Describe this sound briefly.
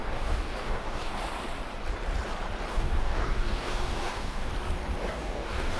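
Strong wind buffeting the microphone over the rush and splash of rough sea breaking past the hull of a sailing yacht driven hard in a fresh breeze. The water noise comes in repeated surges as waves hit the bow.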